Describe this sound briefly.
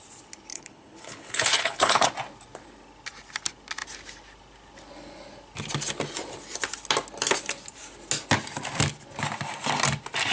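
Small metal tools and parts clinking and rattling in short, irregular bursts while a MOSFET transistor is swapped out of an e-bike motor controller.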